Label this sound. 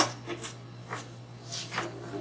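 handling noise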